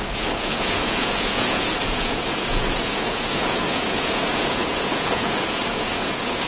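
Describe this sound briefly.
Very heavy rain with small hail pelting a car's roof and windshield, heard from inside the cabin as a dense, steady hiss of impacts.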